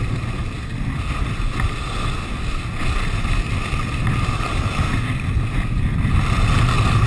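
Wind rushing over the microphone of a body-worn action camera while skiing downhill, with the hiss of skis sliding on groomed snow; it grows louder near the end as speed picks up.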